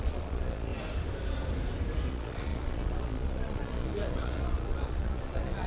dubai, airport, transportation belt
gliding on a people transportation belt at dubai airport inside a reflective hall among hundres of travellers coming from all kind of countries
international soundmap - social ambiences and topographic field recordings